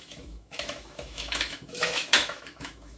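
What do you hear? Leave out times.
Irregular clatter and light knocks as chopped fruit and blueberries are tipped into a plastic food processor bowl.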